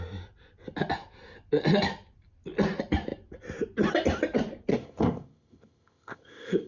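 A man coughing again and again, with some throat clearing, while eating extra-spicy miso cup ramen: a string of short, sharp coughs over several seconds and one more near the end.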